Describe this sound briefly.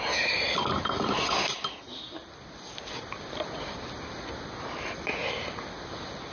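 Handling noise close to a phone's microphone.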